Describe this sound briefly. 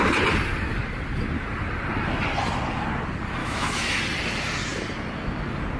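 Passing road traffic.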